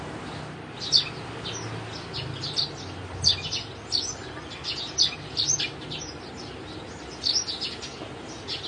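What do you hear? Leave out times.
A small bird chirping over and over.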